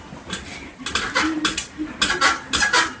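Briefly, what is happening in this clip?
Metal bed frame and springs clanking and rattling as a child dances and stomps on the mattress.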